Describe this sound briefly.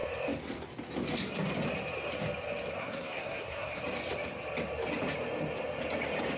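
Battery-powered toy train's small electric motor running with a steady whine as the locomotive pulls its cars around the plastic track.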